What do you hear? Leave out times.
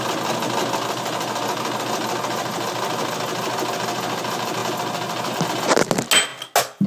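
A domestic electric sewing machine runs steadily, stitching.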